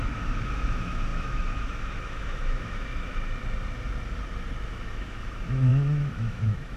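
Motorcycle running along a street, with wind rushing over the microphone. A short pitched sound that wavers in pitch cuts in over it about five and a half seconds in, lasting under a second.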